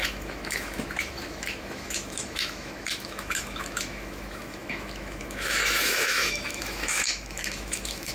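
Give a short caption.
Close-miked eating of chili-marinated shrimp: steady chewing with many small crunches and wet mouth clicks as the shells are bitten.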